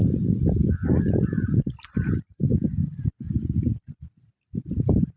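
Low, irregular rumble of wind buffeting the microphone, rising and falling in gusts, with a brief lull about four and a half seconds in.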